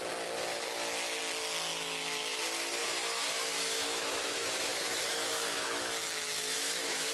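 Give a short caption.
Pickup truck engine held at high revs during a burnout, its pitch rising and falling again and again as the throttle is worked. The rear tyres spin against the pavement with a steady, loud rushing noise under the engine.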